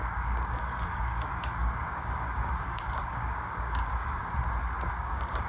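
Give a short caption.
Kinetic drawing machine working slowly, giving faint, irregular clicks and ticks from its pen and rod linkage as the pen moves over paper, over a low steady hum.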